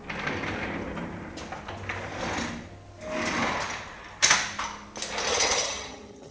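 Office chair being handled and moved: scraping and rattling of its base and parts in several stretches, with a sharp knock about four seconds in.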